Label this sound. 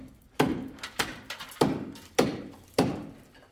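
hammer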